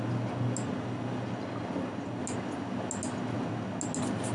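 Several sharp computer-mouse clicks, some in quick pairs, over a steady low hum of room and computer noise.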